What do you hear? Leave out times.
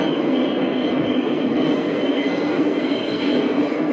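Bombardier R142 subway car running steadily through a tunnel, heard from inside the car: a loud, constant rumble of wheels on rail, with thin high wheel squeal coming and going above it.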